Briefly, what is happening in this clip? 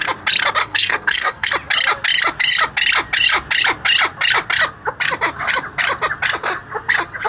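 Chukar partridge calling: a long, unbroken run of rapid, repeated chuck notes.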